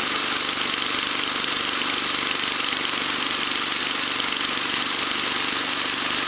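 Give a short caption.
Toro 421 snowblower's single-cylinder engine running steadily after a cold start, with a dense mechanical rattle over the engine note.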